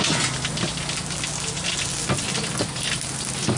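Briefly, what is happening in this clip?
Pork rinds frying in a metal fryer pot with a steady sizzle.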